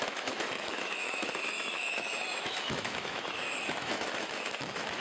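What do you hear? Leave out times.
Fireworks: a dense, unbroken barrage of bangs and crackles from rockets and firecrackers, with several high whistles threaded through it.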